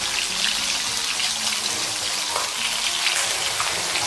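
A whole bream frying in hot oil in an iron wok: a steady sizzle with fine crackling spatter.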